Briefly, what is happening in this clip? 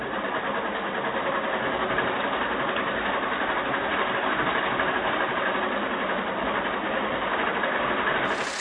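Manual push reel mower running through grass: the spinning cylinder blade reel whirring and clattering as it cuts, with the wheels rattling.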